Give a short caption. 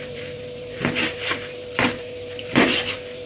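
Knife cutting raw horse meat into cubes on a plastic cutting board: irregular sharp taps as the blade comes down on the board, about a dozen in all, over a faint steady hum.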